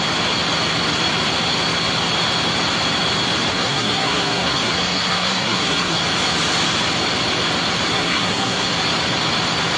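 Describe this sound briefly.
Metal lathe running steadily while turning a metal shaft: a constant mechanical drone with a low hum and a high whine.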